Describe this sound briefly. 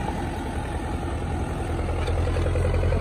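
Farm tractor engine running under load while the tractor drags a blade through loose soil, its low drone swelling and dipping as it works.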